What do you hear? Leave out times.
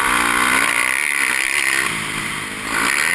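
KTM dirt bike's engine being ridden hard.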